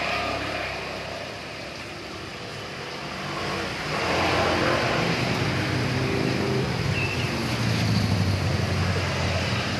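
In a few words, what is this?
vehicle engine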